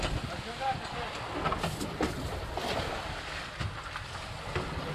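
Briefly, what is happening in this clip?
Motorboat with twin outboard motors running fast over choppy open sea: a loud low rumble with heavy wind buffeting the microphone.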